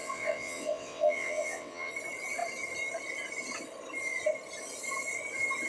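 Large engine lathe turning a metal ring, with a faint high whine from the cut that comes and goes and scattered light ticks and clinks.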